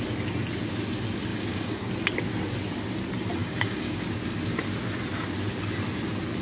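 Whole chickens sizzling in hot oil and spiced tomato sauce in a large pot, a steady frying hiss over a low hum, with a few faint taps of the wooden spatula as the chickens are turned.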